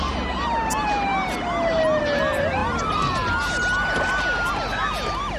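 Several police car sirens sounding together. One is in a fast yelp, swooping about three times a second. Others wail in long slow glides, one falling steadily and one rising and then holding, over a low steady rumble.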